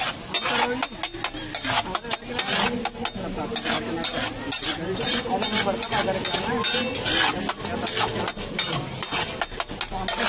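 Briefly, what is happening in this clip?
A metal spatula scraping and tapping rapidly on a large flat iron griddle (tawa) as it stirs and chops chickpea chaat, with the hot gravy sizzling under it.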